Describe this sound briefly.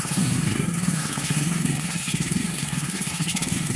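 A small motorcycle's single-cylinder carburetted engine running steadily at a low idle through an aftermarket exhaust. The idle has just been set on the Mikuni carburettor's idle-speed and air screws, and the speaker judges this setting the best.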